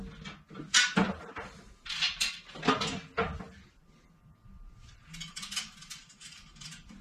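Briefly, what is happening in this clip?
Sheet-steel stand parts being handled and fitted together: irregular scraping, rubbing and knocking of the metal pieces.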